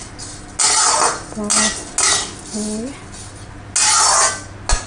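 A metal spatula scrapes and stirs dry vermicelli roasting in ghee in a metal kadhai. There are several separate scraping strokes, the longest about four seconds in.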